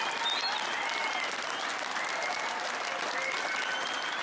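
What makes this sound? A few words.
audience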